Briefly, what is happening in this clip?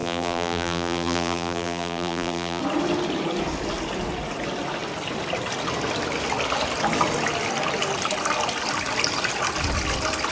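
Small indoor decorative fountain: water trickling and splashing down a stepped artificial-rock cascade into its basin, a steady, even splashing.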